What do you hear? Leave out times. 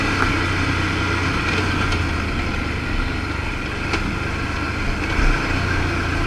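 2013 Can-Am 1000 XT ATV's V-twin engine running steadily as the quad rides along a trail, with a few brief louder surges.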